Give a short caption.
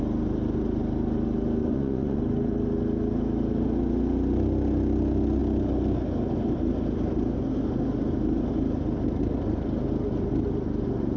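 Predator 212 single-cylinder engine on a Craftsman GT5000 riding mower running steadily under load as the mower drives along.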